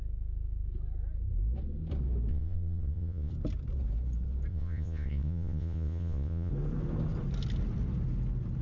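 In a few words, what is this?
car engine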